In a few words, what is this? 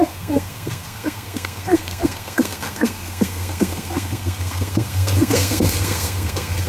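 puppy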